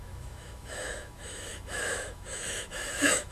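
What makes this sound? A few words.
breathing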